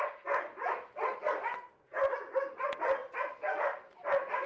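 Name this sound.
dog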